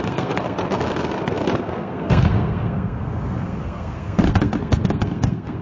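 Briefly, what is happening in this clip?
Mascletà.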